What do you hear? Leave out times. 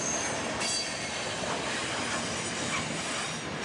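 Covered hopper cars of a long freight train rolling past close by on a curve: a steady rumble with the clatter of wheels over the rail joints, and brief high wheel squeal now and then.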